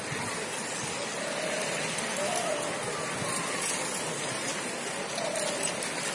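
Steady outdoor roadside background hiss, with faint distant voices calling out now and then.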